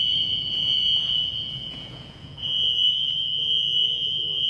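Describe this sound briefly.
Hangar fire alarm sounding during a test.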